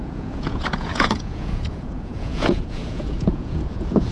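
Scattered clicks and light rattles of a clear plastic tackle box and a plastic packet of fishing hooks being handled, the sharpest click about halfway through.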